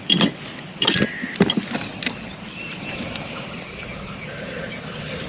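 A handheld lighter clicked several times, burning the cut ends of Dyneema line: a few sharp clicks in the first two seconds or so, then only a faint steady background hiss.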